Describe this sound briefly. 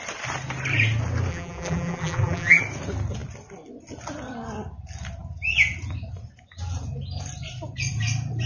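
Free-range village chickens clucking and calling as they forage.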